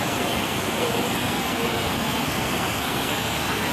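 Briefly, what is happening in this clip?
Steady rushing of a man-made waterfall pouring off a road bridge into the canal, a constant even roar of falling water.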